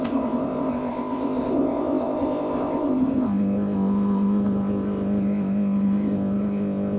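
Loud humming drone of a 2019 BMC Procity bus's engaged cooling fans over its Cummins ISB6.7 diesel, heard from inside the bus while it drives. The pitch creeps up, falls about three seconds in, then holds steady.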